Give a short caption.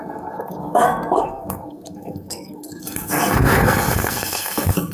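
Tamarind water poured into a stainless steel pot of fried onions and garlic.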